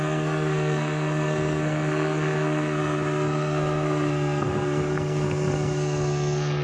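Outboard motor on a wooden river longboat running steadily at cruising speed: an even drone that holds one pitch, with the rush of water along the hull beneath it.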